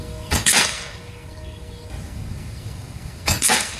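FX Lil Slugger Power Pup PCP bullpup air rifle firing 25.39 grain pellets: two shots about three seconds apart. Each is a sharp crack followed a split second later by a second, longer crack that fades off.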